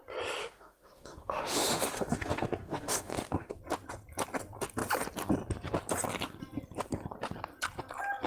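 A person slurping noodles into the mouth and chewing, with wet smacking mouth clicks.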